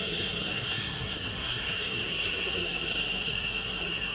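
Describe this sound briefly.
F-16 fighter jet engine running loud.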